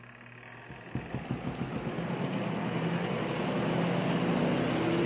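Spin-dryer side of a Costway twin-tub washing machine starting its spin cycle with a load of rinsed clothes: the motor hum builds steadily as the basket speeds up, with quick rattling from about half a second in and a rising whine near the end.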